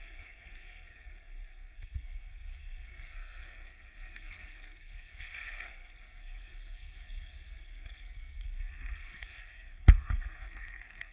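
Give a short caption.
Alpine snowboard edges carving and scraping over groomed snow, the noise swelling and fading with each turn.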